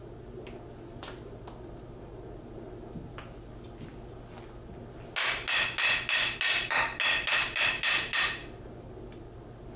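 A wooden meter stick striking a rolling bowling ball about a dozen times in quick succession, some four sharp knocks a second, each with a short ring. The strikes push against the ball's motion and bring it to a stop.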